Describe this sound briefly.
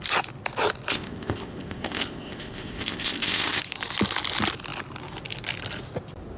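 Metal spoon and fork clinking and scraping against a plate while eating rice.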